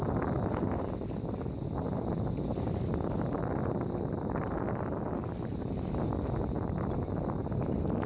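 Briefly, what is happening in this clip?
Wind buffeting the microphone aboard a boat at sea, a steady low rumble mixed with the wash of the sea.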